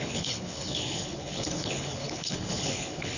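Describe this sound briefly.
Fingertips spreading and massaging face cream over skin: repeated swishing strokes with many small sticky clicks and pops.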